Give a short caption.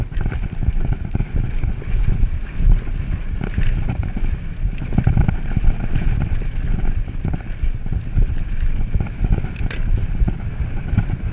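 Mountain bike rolling over a dirt singletrack: a steady low rumble of the knobby tyres on packed dirt, with the bike rattling and knocking irregularly over bumps.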